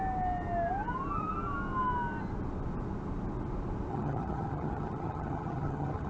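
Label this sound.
siren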